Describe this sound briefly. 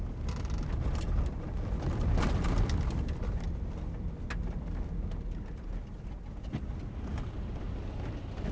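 SUV driving slowly on a dirt road, heard from inside the cabin: a steady low rumble of engine and tyres.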